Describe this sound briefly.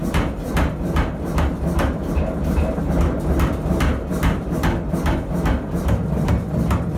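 Alldays & Onions 2 cwt pneumatic power hammer forging a glowing hot steel bar.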